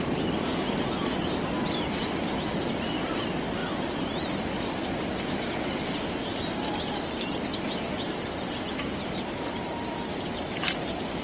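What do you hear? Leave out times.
Steady outdoor background noise with faint high chirps and squeaks scattered through it, and a few sharp clicks.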